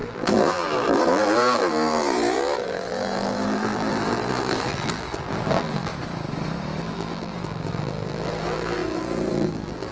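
Dirt bike engine revved in quick up-and-down throttle blips about half a second in, then running steadily at low revs, with the revs climbing again near the end. A few sharp knocks are heard.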